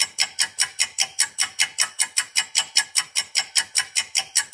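Fast, even ticking, about five sharp ticks a second, like a clock or timer.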